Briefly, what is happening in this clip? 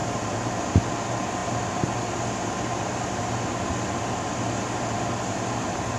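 Steady machine hum with an even hiss, of the fan or air-conditioning kind.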